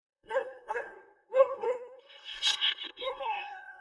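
Small dog barking: about four short yaps, then a longer drawn-out call near the end that falls slightly in pitch.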